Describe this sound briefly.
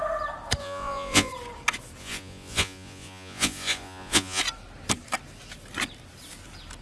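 Repeated dull thuds of a pole being rammed into clay soil to open post holes, at an uneven pace.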